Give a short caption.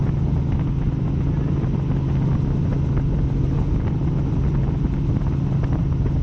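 Helicopter in flight: the steady, loud drone of its engine and rotors, with a strong low hum and a faint high whine, unchanging throughout.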